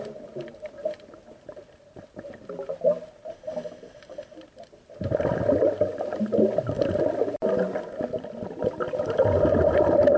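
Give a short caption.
Underwater recording of a diver's exhaled air bubbles gurgling in long bursts.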